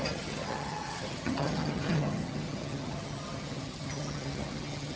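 CNC copper busbar punching and cutting machine running, its gripper carriage feeding a copper bar along the feed table, over steady machine noise. There is a brief louder burst of sound about a second and a half to two and a half seconds in.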